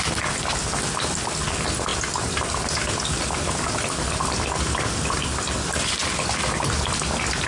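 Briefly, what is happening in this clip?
Battered sweet potato slices deep-frying in hot oil: a steady sizzle with scattered crackles and sharp clicks.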